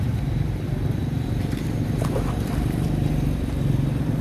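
A steady low engine hum, with a few faint clicks over it.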